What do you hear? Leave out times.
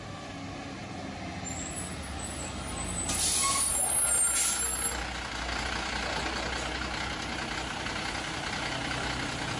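1996 Volvo WXLL garbage truck with an Amrep Octo side-loader body pulling up and stopping.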